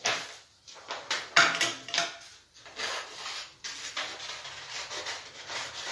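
Sheets of green craft paper rustling and crinkling as they are picked up and handled, with the loudest rustle about one and a half seconds in, then a steady rough rubbing of paper from about two and a half seconds in.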